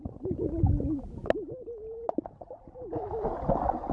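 Muffled underwater sound from a phone held under the surface of a swimming pool: gurgling with a wavering tone that glides up and down. There are two sharp clicks, and a hiss of water noise from about three seconds in.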